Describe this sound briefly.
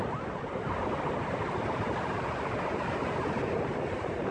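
Wind rushing over the microphone while moving through road traffic, with vehicle engine and tyre noise mixed in; a loud, steady rumble.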